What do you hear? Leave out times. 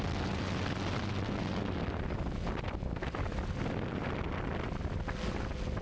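DJI quadcopter's motors and propellers whirring, heard through the camera it carries, with wind rushing over the microphone.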